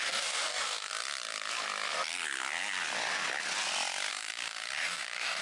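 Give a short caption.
Motocross bikes racing on a dirt track, their engines rising and falling in pitch as the riders open and close the throttle.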